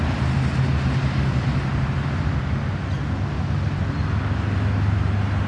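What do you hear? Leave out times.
Steady road traffic noise: a low hum of vehicle engines with tyre noise from a nearby road, swelling a little now and then.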